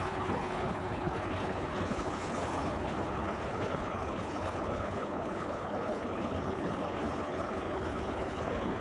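A diesel-hauled passenger train of Mark 4 coaches rolling through the station: a steady rumble of wheels on rails with a few faint high tones over it.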